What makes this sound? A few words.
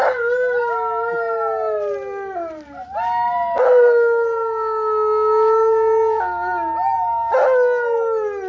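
dog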